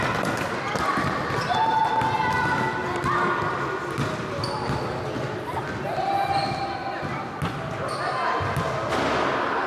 Rue Théophile Delbar, Waterloo, Belgique - Basket ball training for kids in a sporting hall.
Tech Note : Sony PCM-M10 internal microphones.
7 October 2022, 18:00